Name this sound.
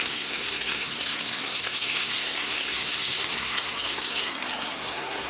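frying food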